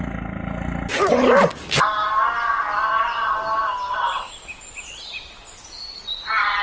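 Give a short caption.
Dairy cows mooing.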